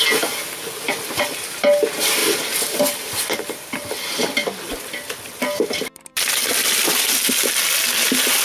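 Wooden spoon stirring chicken pieces in a metal pot, with scrapes and knocks against the pot over a light sizzle. After a brief break about six seconds in, a louder, steady sizzle of the chicken frying in its own fat now that the water has cooked off.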